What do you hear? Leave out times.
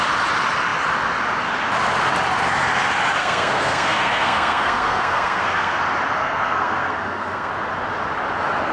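Airliner engines at close range: first a Dash 8 turboprop climbing away with full power.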